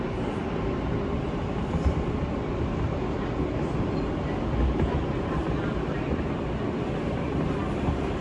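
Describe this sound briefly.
R160 New York City subway train running on the track, heard from inside the car: a steady rumble with wheels clicking over the rail joints.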